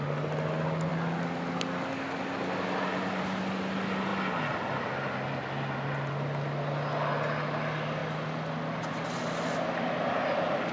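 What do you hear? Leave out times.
Firefighting aircraft passing overhead.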